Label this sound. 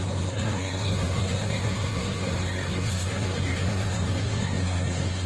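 train horn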